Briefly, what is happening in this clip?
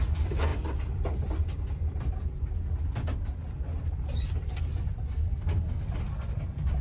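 Van engine and road noise heard from inside the moving cab: a steady low rumble.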